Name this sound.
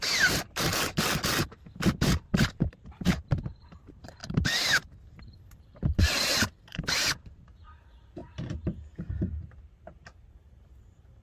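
cordless drill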